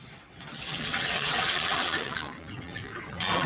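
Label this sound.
water tap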